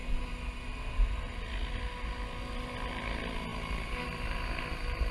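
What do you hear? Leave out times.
Electric RC helicopter (550 size, 6S battery) spooling up and lifting off: a steady whine of the motor and gears with the hum of the rotors.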